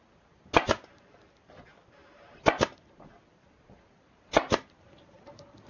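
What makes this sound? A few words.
staple gun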